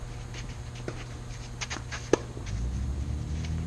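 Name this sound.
tennis racket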